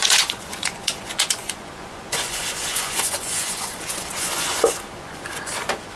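Plastic packaging being handled: a quick burst of crinkling at the start, a few scattered crackles and clicks, then a soft rustle of plastic wrap for a couple of seconds with one sharp tick.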